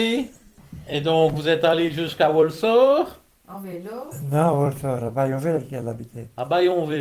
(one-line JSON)
{"title": "Mettet, Belgique - Robert Cheverier", "date": "2016-11-26 17:00:00", "description": "Robert Cheverier was a fighter in the Saint-Heribert bunker. In may 1940, german fighters won the battle, the belgian fighters were deported in Dresden. Robert Cheverier talks about his life inside the bunker and the deportation. He's 95 years old and deaf, so we have to speak very loudly as to be understood.\nFrançoise Legros is the owner of the Saint-Héribert bunker in Wepion village. Robert Cheverier is the last alive fighter of the Saint-Héribert underground bunker.", "latitude": "50.33", "longitude": "4.65", "altitude": "221", "timezone": "Europe/Brussels"}